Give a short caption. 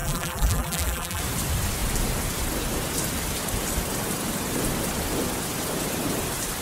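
Background rain falling steadily, with low rumbles of thunder, gradually fading out.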